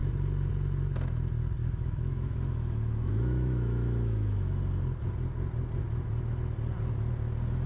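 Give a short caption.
Kawasaki Ninja ZX-10R's inline-four engine heard from the rider's seat as the bike pulls away and rides along a street.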